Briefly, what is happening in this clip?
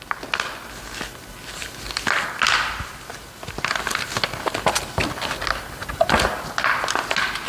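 The silver busbar strip on a plastic-laminated carbon heating film being scratched by hand, with irregular scraping strokes, sharp clicks and taps, and the crinkle of the thin plastic film being handled.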